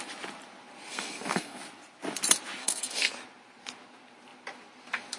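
A cat scuffling at a crumpled fabric bag on carpet: irregular bursts of fabric rustling, with a quick cluster of sharp clinks in the middle and a few single ticks near the end.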